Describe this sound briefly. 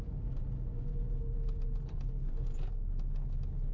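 Fiat Multipla driving, heard from inside the cabin: a steady low rumble of engine and road noise.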